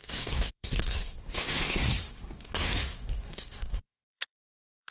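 Sellotape being unwound under tension, recorded and run through heavy saturation distortion and compression: a harsh, stuttering crackle-and-tear noise in several bursts with brief breaks, lasting about four seconds. Near the end come a few sparse, sharp clicks of unprocessed vinyl-record crackle.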